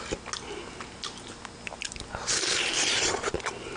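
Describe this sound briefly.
A person chewing food close to the microphone: wet mouth clicks and smacks, with a few longer breathy bursts of noise between bites.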